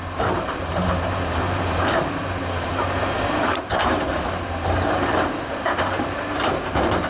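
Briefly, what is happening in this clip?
Diesel engines of a Cat 320D excavator and a loaded Isuzu Elf dump truck running steadily, with frequent sharp knocks and clatters of rock and soil as the excavator works and the truck pulls away over the rubble.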